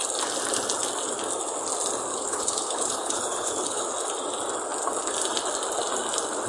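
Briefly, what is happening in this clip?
Heavy rain falling steadily, a dense hiss of water with many single drops striking close by.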